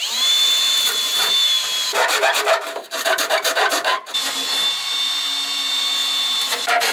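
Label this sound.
drill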